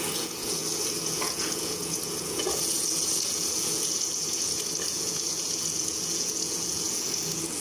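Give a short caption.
Sliced onions sizzling in a little hot oil in a nonstick pot, a steady high hiss.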